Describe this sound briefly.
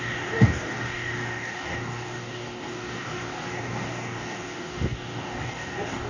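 Steady whir of a small electric motor, like a room fan.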